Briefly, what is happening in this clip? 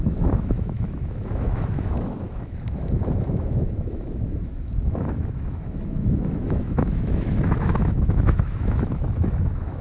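Wind buffeting a moving action camera's microphone together with the rider's edges scraping over packed snow.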